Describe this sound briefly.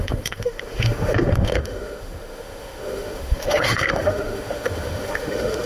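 Muffled underwater noise picked up by a submerged camera: water rushing and bubbling around the housing, with irregular knocks and clicks throughout.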